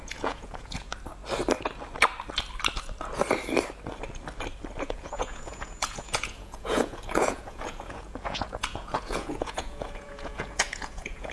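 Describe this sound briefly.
Close-miked eating sounds: chewing and slurping of noodles and broth from a bowl.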